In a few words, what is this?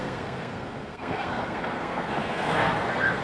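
ocean surf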